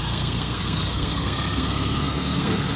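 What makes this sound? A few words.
tractor engine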